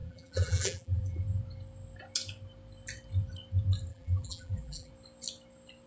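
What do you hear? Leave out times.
Sipping noodle-soup broth from a metal spoon.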